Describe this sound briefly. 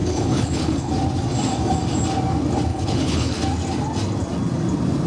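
Ganz tram running on its rails, heard from the driver's cab: a steady rumble of wheels and motors with a low hum, and thin high wheel squeal in stretches as it takes curves.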